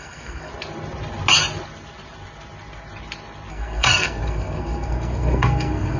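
Metal spoon scraping and knocking in a nonstick frying pan as tomato sauce is spread: two short scrapes about two and a half seconds apart, with a few faint clicks between.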